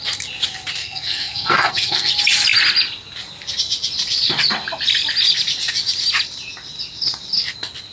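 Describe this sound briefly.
Small birds chirping in rapid high trills over a steady high-pitched tone.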